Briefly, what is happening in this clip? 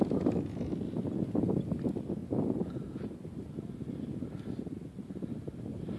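Wind buffeting the microphone: a low, unpitched rumble that gradually dies down.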